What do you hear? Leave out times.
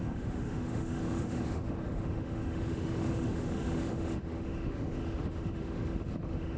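30 hp outboard motor driving a small motorboat at speed, a steady drone that holds the same pitch throughout. It is mixed with rushing water from the hull and wake, and wind buffeting the microphone.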